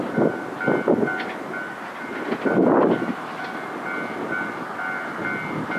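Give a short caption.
E127 series two-car electric train running past, its wheels rumbling and clattering over the rail joints.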